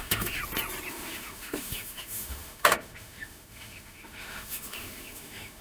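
Chickens clucking and calling in the coop, a steady run of short falling calls, with a few sharp knocks, the loudest about three seconds in.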